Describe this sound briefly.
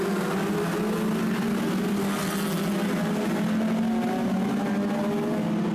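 A pack of BriSCA Formula 2 stock cars racing, several engines revving up and down together as they lap the oval.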